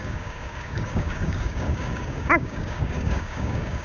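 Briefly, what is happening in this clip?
Wind buffeting a chest-mounted action-camera microphone while a BMX bike rolls over cracked asphalt.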